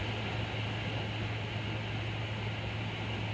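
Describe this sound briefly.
Steady, loud engine drone of a small sightseeing aircraft heard from inside the cabin in level flight, with a constant low hum under a broad rushing noise.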